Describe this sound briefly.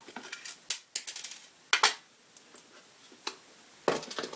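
A smartphone and its cardboard box and clear plastic tray being handled: scattered clicks, taps and short rustles as the pieces are lifted out and set down.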